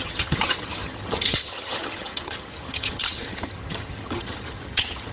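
Dry sticks snapped by hand: a few sharp cracks, the loudest about one and a half seconds in, twice close together near three seconds, and again near the end, with smaller crackles between them.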